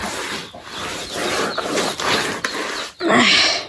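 Hands smearing wet clay mud plaster over a house wall: a rough, uneven swishing and rubbing. About three seconds in, a short loud animal call cuts across it.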